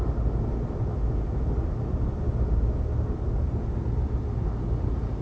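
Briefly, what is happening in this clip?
Steady low rumbling background noise.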